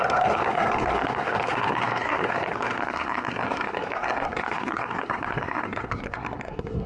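Small crowd applauding, many hands clapping fast, thinning and dying away near the end.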